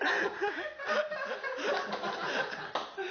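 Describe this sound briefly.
People laughing, with no let-up.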